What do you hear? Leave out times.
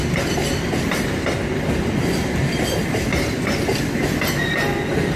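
Passenger train coaches running past close by, their wheels clicking over the rail joints in an irregular rapid series.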